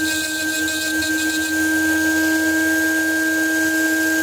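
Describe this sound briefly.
Small electric rotary handpiece with a burr, running at high speed with a steady high-pitched whine while it stipples away the background on a stainless steel pistol barrel.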